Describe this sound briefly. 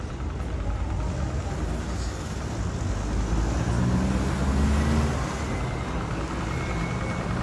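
Street traffic.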